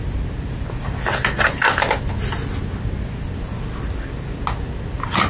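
Plastic-and-cardboard blister pack handled and turned over, crackling and rustling for a second or so, then a light tap and a sharper knock near the end as it meets the table.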